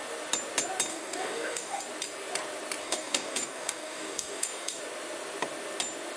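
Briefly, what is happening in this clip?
Hammer striking a thin iron rod on a steel block anvil.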